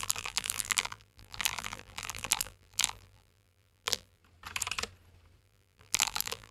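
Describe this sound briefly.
Typing on a computer keyboard: bursts of quick keystrokes separated by short pauses.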